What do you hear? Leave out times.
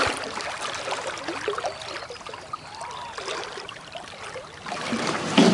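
River water flowing and gurgling at the shore, a steady wash.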